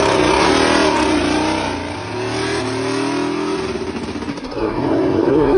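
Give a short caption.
MotoGP prototype race bikes' 1000 cc four-cylinder engines revving in the pit lane.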